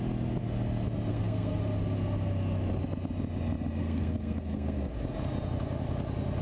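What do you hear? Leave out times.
Yamaha R1's crossplane inline-four through a Yoshimura R-77 exhaust.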